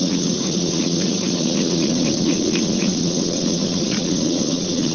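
Steady evening insect chorus, a high, even drone, with faint scattered ticks over a low background rumble.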